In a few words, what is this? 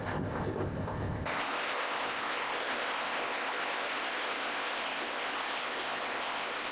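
floodwater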